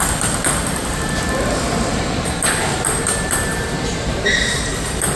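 Table tennis balls clicking in quick succession off rubber-covered paddles and the table during a forehand drill, over a hall's steady murmur of voices.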